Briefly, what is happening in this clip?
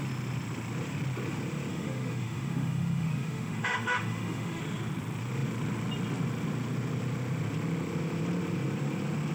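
A vehicle's engine running steadily while driving, heard from inside the cab; it is noisy and vibrating.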